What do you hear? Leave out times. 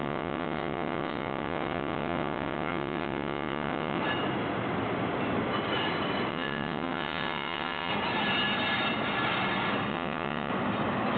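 ED76 electric locomotives and blue sleeper coaches rolling past on the rails with a steady rumble.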